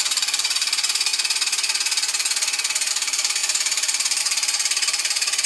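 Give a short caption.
Homemade model steam engine with a copper plumbing-pipe boiler running steadily on live steam: a rapid, even clatter and hiss of exhaust steam and working parts.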